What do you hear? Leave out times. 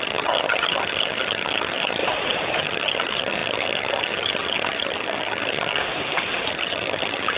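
Waterhole ambience after dark.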